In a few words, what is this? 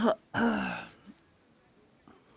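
cat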